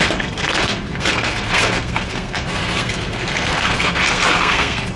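Clear plastic bag crinkling and rustling in irregular bursts as a pair of slides is pulled out of it.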